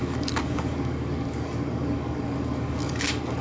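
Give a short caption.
Pages of a thick paper coloring book being leafed through by hand: a few short paper flicks and rustles over a steady low hum.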